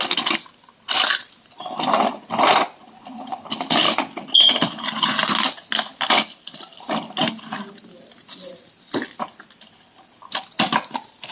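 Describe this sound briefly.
Hands rummaging through a pile of wooden blocks and plastic candy wrappers on a hardwood floor.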